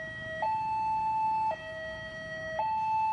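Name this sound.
level crossing alarm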